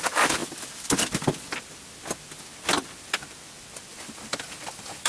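Irregular knocks, clunks and clicks of someone moving about and handling things, with a close group a little after a second in and a sharp click near the end.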